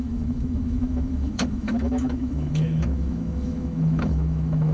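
Steady low hum and rumble of a boat motor running, with a second, lower steady tone joining about two and a half seconds in. A single sharp knock comes just under one and a half seconds in.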